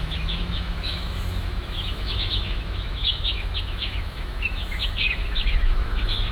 Nangan Township, Taiwan - Birdsong
In the corner of the road, Birdsong, Traffic Sound